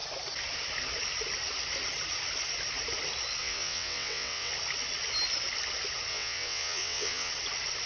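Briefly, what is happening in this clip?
Insects chirring steadily over the running water of a stream, with a few faint clicks.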